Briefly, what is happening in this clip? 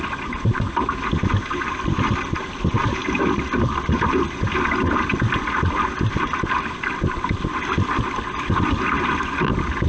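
Water rushing and splashing along the hull of a racing canoe being paddled at speed.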